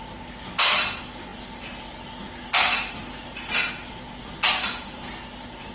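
A series of sharp clacks, about one every second or two, the fourth doubled, over a faint steady hum.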